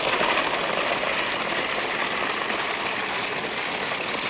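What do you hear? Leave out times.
Water running steadily along a handmade wooden marble-run chute, an even rushing sound.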